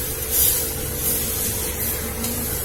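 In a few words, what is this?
stirring spatula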